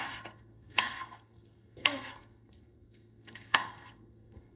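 Chef's knife slicing through tomato onto a thin plastic cutting mat. Three cuts about a second apart, then a fourth after a short pause, each a sharp tap of the blade on the mat followed by a short hiss.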